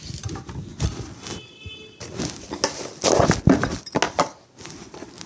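Kitchen handling noises: soft rustling, then a run of sharp clicks and knocks about two and a half to four seconds in, as salt is fetched for the chicken marinade.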